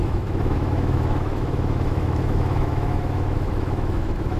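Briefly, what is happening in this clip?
Panhead V-twin engine of a custom rigid bobber motorcycle running steadily under way, heard from the rider's seat.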